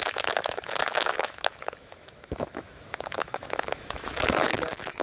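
Hurricane wind and heavy rain crackling and buffeting against the microphone, swelling in two gusts, about half a second in and again near the end.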